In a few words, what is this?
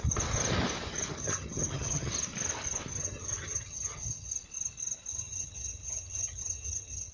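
cricket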